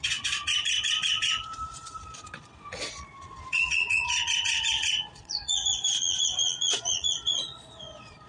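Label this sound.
bird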